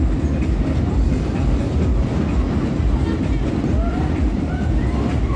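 Snow Speeder fairground ride's cars running at speed round their undulating track: a loud, steady rumble and clatter. A few short, high sliding squeals come in from about three and a half seconds in.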